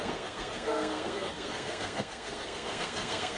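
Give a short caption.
Passenger train running along the track, heard from a carriage window: a steady rumble and clickety-clack of the wheels on the rails.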